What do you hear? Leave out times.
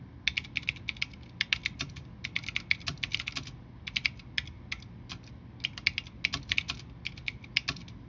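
Fast typing on a mechanical keyboard with clicky Cherry MX Blue switches under round typewriter-style keycaps on an open-frame steel plate.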